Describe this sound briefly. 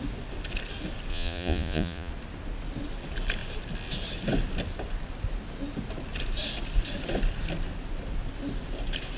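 Surf boat crew rowing.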